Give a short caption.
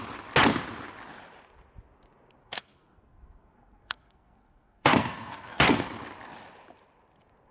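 Panzer AR-12 semi-automatic 12-gauge shotgun firing five shots.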